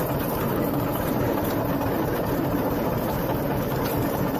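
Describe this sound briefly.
Tractor engine running steadily at an even speed while towing a loaded manure spreader across a field, heard close up from the tractor.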